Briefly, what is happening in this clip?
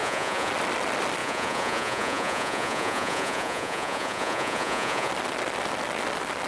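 Heavy rain falling steadily, a dense, even hiss of drops on the ground and nearby surfaces.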